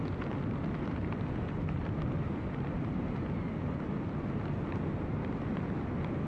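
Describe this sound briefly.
River ice drift: a steady low rush of water carrying ice floes, with faint scattered crackles and clinks of ice grinding against ice.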